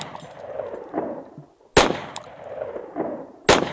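Three pistol shots from a semi-automatic handgun, about two seconds apart, each followed by a rolling echo that lasts about a second.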